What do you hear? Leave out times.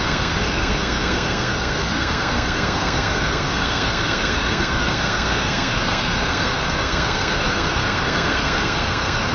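Steady light rain falling, an even hiss, with a thin, high-pitched steady tone above it.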